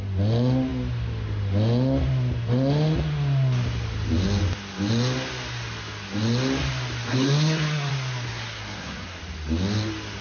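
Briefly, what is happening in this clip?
A 2013 Ford Focus's engine heard through an aftermarket axle-back exhaust with dual exits, revved in repeated throttle blips.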